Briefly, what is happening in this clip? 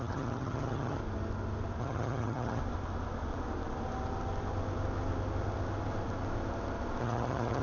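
Scania OmniCity single-deck bus heard from inside the cabin while on the move: a steady low diesel engine drone with road and body noise, and a faint whine that climbs in pitch a few times.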